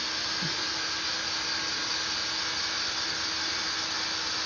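Steady hiss from a steamer on the stove, cooking custard over low heat, with a faint steady hum underneath.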